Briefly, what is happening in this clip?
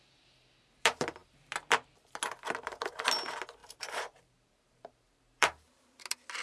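Steel burner holders, pipe sections with clamp brackets and flat-bar arms, clinking and knocking against each other and the wooden workbench as they are handled and fitted, in several sharp clusters.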